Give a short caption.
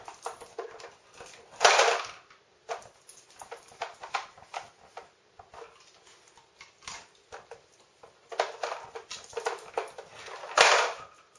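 Plastic drawers of a Nina Ottosson Dog Casino treat puzzle clacking and rattling in irregular bursts as a dog noses and paws them open.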